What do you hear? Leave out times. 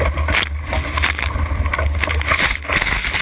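Water rushing and splashing against a small sailing catamaran's hull at speed, with spray striking the camera and a steady deep wind rumble on the microphone.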